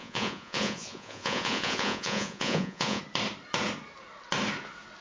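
Homemade drum, a cylinder covered in coloured paper, beaten with a pair of ball-headed mallets: quick, uneven strikes at about four a second, ending with a last hit near the end.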